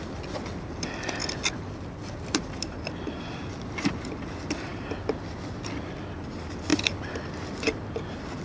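Fixed-blade N695 steel knife chopping and cutting a notch into a frozen, wet branch about 4 cm thick: irregular sharp knocks of the blade biting into the wood, with short scraping cuts between them, a stroke every half second to a second.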